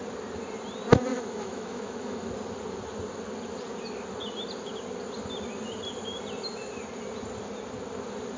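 Honeybee colony buzzing in a steady hum as a frame of bees is held out of the open hive, with one sharp click about a second in.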